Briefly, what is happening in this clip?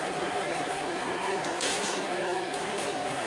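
Cabin sound of a Euro 6 MAN NL323F A22 single-deck bus on the move: steady running noise with a steady whine, plus a few sharp clicks from the interior.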